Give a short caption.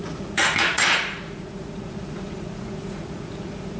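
Metal fork clinking against a ceramic plate.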